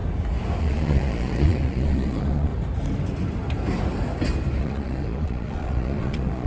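Freight train of autorack cars rolling past at close range: a steady rumble of steel wheels on the rails, with a few faint clicks.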